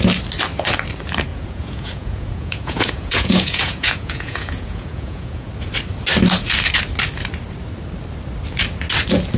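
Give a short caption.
Small plastic zip-lock bags of round diamond-painting drills crinkling and rustling in the hands, in faint scattered bursts of short crackles as they are picked up and turned over.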